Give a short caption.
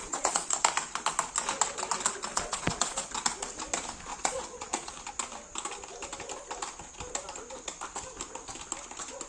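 Horses' hooves clip-clopping on a concrete road.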